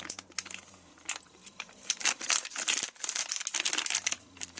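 Plastic pouch of a gel keyboard cleaner crinkling in irregular rustles as it is handled and the gel is put back inside, with a brief lull about a second in.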